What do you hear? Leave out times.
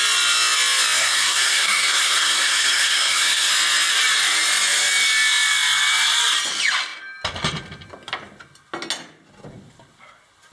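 Small cordless circular saw cutting through a wooden floorboard, its blade running steadily under load.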